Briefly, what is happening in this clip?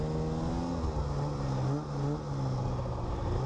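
Snowmobile engine running hard under the rider, its pitch rising and falling as the throttle is worked, with the revs dropping briefly several times.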